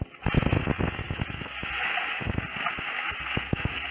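Brinjal pieces frying in hot mustard oil in a non-stick pan: a steady sizzle with many sharp pops of spattering oil, building up about half a second in.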